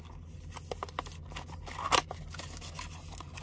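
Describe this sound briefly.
Cardboard trading-card hanger box being handled and its flap pulled open: scattered scrapes and clicks.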